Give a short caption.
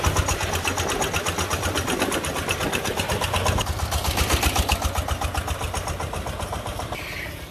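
Công nông farm truck's single-cylinder diesel engine chugging with a fast, even beat.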